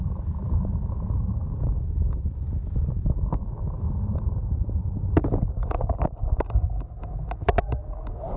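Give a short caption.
Wind buffeting the microphone of a camera mounted on a moving bicycle, a heavy low rumble throughout.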